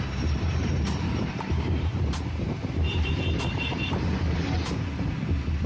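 Road traffic heard from a moving vehicle on a wet road: a steady engine rumble with tyre hiss. Sharp clicks come about every second and a quarter, and a quick run of about six short high beeps sounds about three seconds in.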